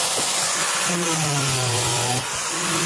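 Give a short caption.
Angle grinder fitted with a sanding drum running while a piece of coconut shell is pressed against it and sanded. The motor's pitch sags each time the shell is pushed onto the drum, over about five passes with short letups between them.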